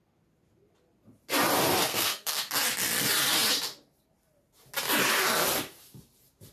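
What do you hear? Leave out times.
Adhesive tape being pulled off its roll to seal a cardboard box: two long, loud rips.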